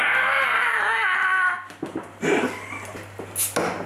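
A man's drawn-out strained whine lasting about two seconds, wavering in pitch, as he strains to prise the cap off a beer bottle. Shorter vocal noises follow, and a sharp click comes near the end.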